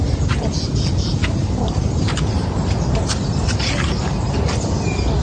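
Outdoor background sound: a steady low rumble with faint, scattered high bird chirps and light clicks.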